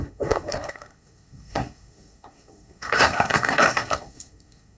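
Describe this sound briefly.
Irregular knocks, thumps and rustling from bedding and objects being handled close to the microphone.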